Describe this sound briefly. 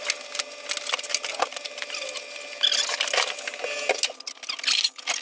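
Irregular clicks, clinks and squeaks of hand tools and metal parts being handled as an engine is fitted onto a go-kart frame.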